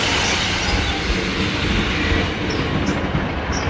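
A train running past at close range, its wheels rolling over the rails in a steady loud rumble, with a few short high squeals in the second half.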